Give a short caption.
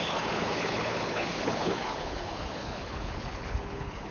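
Scania V8 truck engine through an open straight-through exhaust (a howler pipe), with a deep, loud exhaust note as it pulls away.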